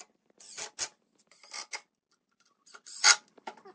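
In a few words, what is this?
hand saw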